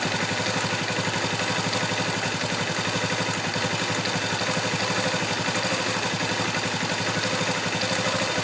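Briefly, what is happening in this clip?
Air-cooled single-cylinder four-stroke engine of a 2004 Kawasaki Bayou ATV idling steadily, heard close up. The owner hears a light knock or slapping at idle that he cannot tell apart from the engine's normal high-compression sound or a fault; the timing chain is snug and the timing is set.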